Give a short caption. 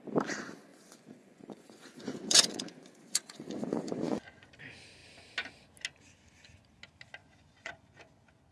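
Metal clinks and rattles of a tensioner and its bolt being handled and fitted by hand against an engine timing cover, with gloved hands rustling.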